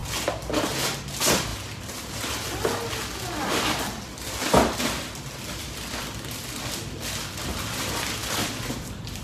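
Rummaging in an open cardboard shipping box: the cardboard flaps and the wrapped items inside rustle and knock as they are handled. The knocks are scattered through the first half, the loudest a little under five seconds in, and the handling turns quieter after that.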